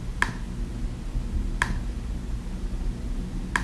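Three faint, sharp clicks about one to two seconds apart, made by clicking through folders in a computer's file-open dialog, over a low steady room hum.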